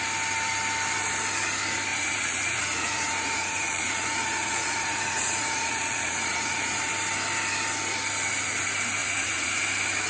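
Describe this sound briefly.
Cordless handheld vacuum cleaner running steadily with a constant high whine, its narrow hose nozzle being drawn through a cat's fur.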